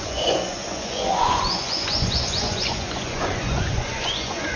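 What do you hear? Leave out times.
Mynas calling at a tree-hole nest: scattered short rising chirps.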